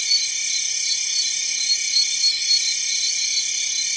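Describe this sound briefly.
Night chorus of tropical-forest insects and frogs: several steady, high-pitched trilling layers, one of them rapidly pulsing.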